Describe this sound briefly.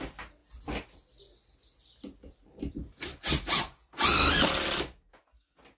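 Makita cordless impact driver driving a screw into a glued pine half-lap joint: a few short bursts and clicks.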